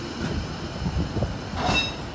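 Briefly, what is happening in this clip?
Sydney Trains K set double-deck electric train pulling out past the platform.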